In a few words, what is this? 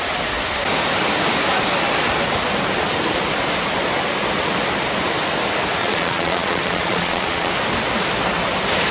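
waterfall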